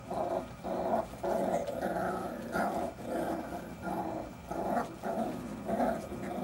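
Jack Russell Terrier puppies growling in play while tugging a toy between them, a steady run of short growls, two or three a second.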